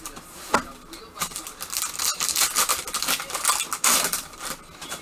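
Foil wrapper of a 2023 Panini Phoenix football card pack crinkling and tearing under gloved hands, a dense run of crackles with its sharpest snap about four seconds in. A single sharp click comes under a second in.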